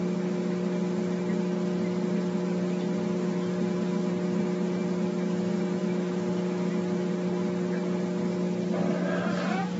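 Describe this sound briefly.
Steady electrical hum: a low drone with several fixed higher tones over it, unchanging throughout.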